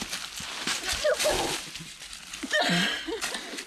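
Mountain bike tyres rolling and crackling over dry fallen leaves on a steep, slow climb, with the rider letting out two short vocal sounds of effort. The louder one, about three seconds in, falls and then rises in pitch as the climb stalls.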